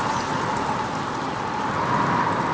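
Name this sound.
water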